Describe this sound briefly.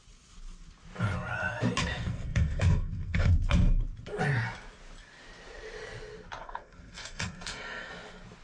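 Hands working a chrome shower-valve trim plate onto a tiled wall: scattered clicks and knocks of metal and fingers against the plate and tile, rubbing, and two stretches of low rumbling handling noise.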